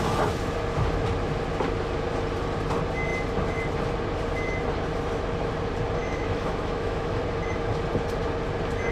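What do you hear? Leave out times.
Keio city bus heard from inside the cabin while in service. The engine and drivetrain run steadily.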